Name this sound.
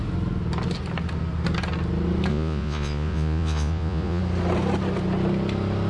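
motor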